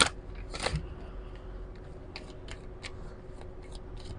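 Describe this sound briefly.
A deck of oracle cards being shuffled by hand.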